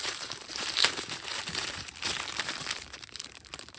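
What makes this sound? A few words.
plastic bag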